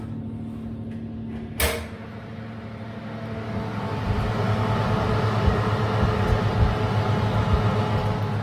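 Electric oven running on its maximum setting with a steady hum. A sharp click about one and a half seconds in, then the oven door is opened and a loud rushing noise comes from the hot oven.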